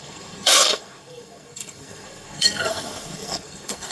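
A steel lid clanks once, loudly, about a second in as it comes off a pressure-cooker pan. Then a metal ladle clicks and scrapes against the pan, stirring thick cooking rose apple jam.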